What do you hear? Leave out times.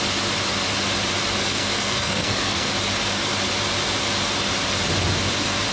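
Water rushing steadily through the meter and filling line into a 20-litre bottle during a calibration refill.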